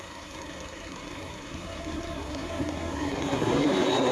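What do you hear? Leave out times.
A freight train of log-laden wagons rolls through the level crossing.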